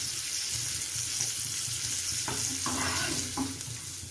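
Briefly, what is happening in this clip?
Flour-coated Indian mackerel (bangda) shallow-frying in hot oil in a nonstick pan: a steady high sizzle.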